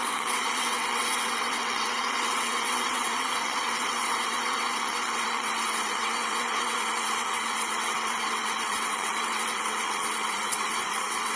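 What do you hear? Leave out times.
Small handheld torch burning with a steady hiss and a low hum, melting sealing wax.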